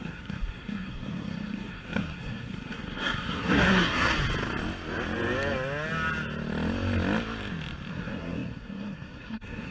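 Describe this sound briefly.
Off-road dirt bike engines running and revving.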